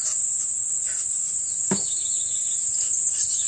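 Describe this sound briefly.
Steady high drone of insects, with soft scattered scrapes and clicks of a knife cutting the peel off a firm fruit.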